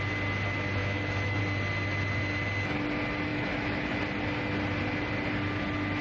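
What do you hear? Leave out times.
Continuous induction heat-treatment furnace line running.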